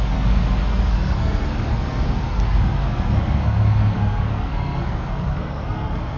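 Steady low rumble of traffic on the elevated highways overhead, with a faint even hiss of road noise above it.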